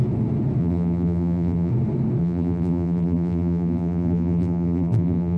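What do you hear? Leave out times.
Airliner cabin noise on final approach: a steady, loud drone of engines and rushing air with a few constant low hum tones, unchanging throughout.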